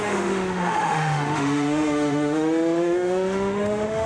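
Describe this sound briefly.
Tatuus Formula Renault 2.0 single-seater's four-cylinder racing engine running hard.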